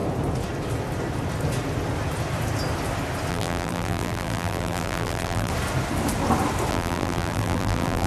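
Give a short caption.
Steady rain with thunder.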